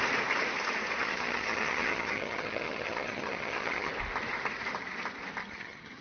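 Theatre audience applauding, the clapping fading steadily and dying away near the end.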